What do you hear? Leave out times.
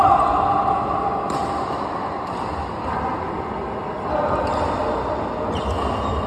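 Badminton rally.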